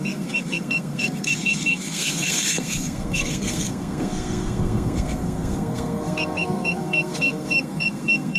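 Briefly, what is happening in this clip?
Metal-detecting pinpointer probe beeping in quick runs of short high beeps that come and go as it is swept through loose sand, homing in on a buried coin (a penny), with the sand scraped and sifted by hand in between.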